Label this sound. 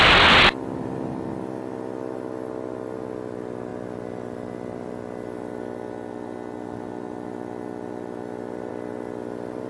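engine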